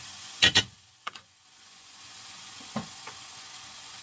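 Chopped chicken sizzling in a stainless steel pan, with a spatula stirring it and knocking sharply against the pan several times in the first second and a half, then once more about three seconds in.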